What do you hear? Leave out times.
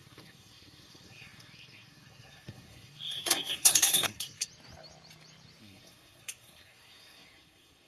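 Metal hand tools and tractor linkage parts clinking and clanking as they are handled.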